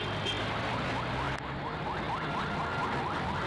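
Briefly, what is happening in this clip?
Wind buffeting the microphone and a motorcycle engine running on an open ride through traffic, a loud steady rumble.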